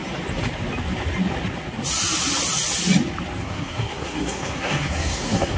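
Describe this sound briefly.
Suburban EMU electric train running, heard from its open doorway: a steady rumble of wheels on rails with rushing air.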